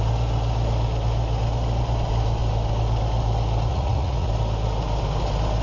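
A 1994 Land Rover Defender's V8 idling steadily on a freshly fitted Magnaflow exhaust and new manifold gaskets, heard from the open engine bay during a leak check. No exhaust leak is felt at the manifolds.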